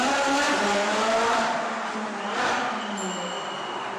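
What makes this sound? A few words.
car engine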